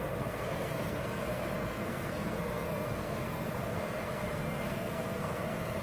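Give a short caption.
Steady drone of a high-pressure drain-jetting unit's engine and pump running as its hose jets out a blocked culvert pipe, with water gushing from the pipe into the channel below.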